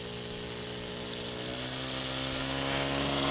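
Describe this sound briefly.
Radio-controlled aerobatic model airplane's motor and propeller at takeoff power for the takeoff roll.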